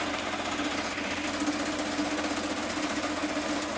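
Motorized cassava grater running steadily while peeled cassava is pushed in and ground into wet mash: a loud, even mechanical grinding noise with a steady hum beneath it.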